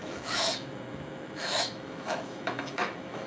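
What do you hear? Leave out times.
A fine sharpening stone scraping along the point of a fishing hook held in a hook vice.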